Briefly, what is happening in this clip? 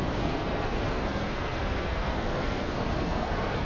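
Wind rushing over the camera microphone during a tandem skydive descent.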